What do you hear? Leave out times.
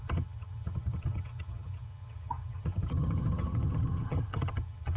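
Typing on a computer keyboard: irregular runs of key clicks with short pauses, over a steady low electrical hum.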